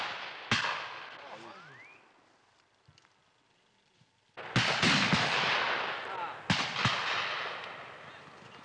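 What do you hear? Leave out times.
Several hunters' shotguns firing at flying ducks in irregular volleys of sharp reports, each shot trailing off in a long rolling echo.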